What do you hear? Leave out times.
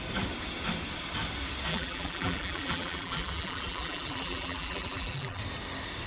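Lancashire & Yorkshire Railway A class 0-6-0 steam locomotive 52322 working slowly.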